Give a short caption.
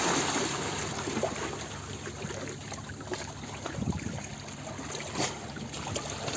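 Small waves washing onto a sandy beach.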